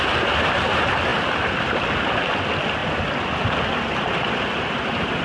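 Dogs splashing as they run into a shallow, fast-flowing river. The splashing dies away after a second or so into the steady rush of the river current.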